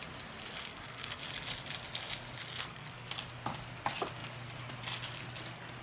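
Clear plastic bag crinkling and crackling as it is handled in the hands, in many quick irregular crackles that thin out about halfway through.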